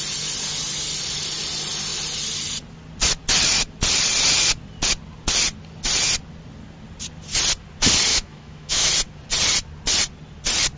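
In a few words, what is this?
airbrush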